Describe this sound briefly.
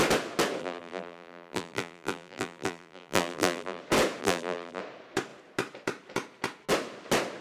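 A 138-shot consumer fireworks cake of 25 mm and 30 mm tubes firing in rapid volleys.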